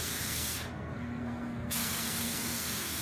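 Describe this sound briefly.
Spray gun hissing steadily as clear top coat is sprayed onto oak cabinets.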